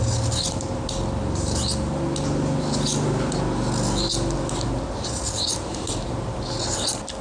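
Knife blade shaving the wooden casing of a hard pencil, a dry scraping stroke roughly one and a half times a second, each stroke peeling off a curl of wood.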